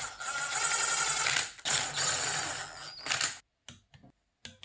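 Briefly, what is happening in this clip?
Cordless drill spinning socket-headed M6 bolts into an engine's aluminium end plate.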